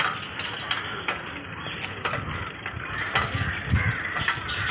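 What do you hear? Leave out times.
Bicycle rattling and clicking as it is ridden along a rough lane: irregular sharp clicks from the chain and frame.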